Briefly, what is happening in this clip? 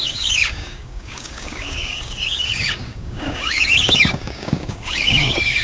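Spinning reel being cranked in short bursts while a hooked bersh (Volga pikeperch) is reeled in.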